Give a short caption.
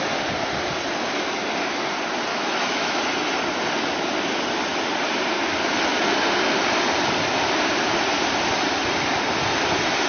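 Sea surf breaking on a rocky shore.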